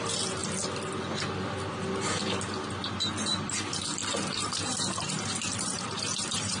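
Water running from a tap into a sink, with irregular splashes as hands scoop water to rinse the face.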